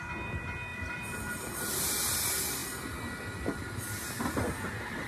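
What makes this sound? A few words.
train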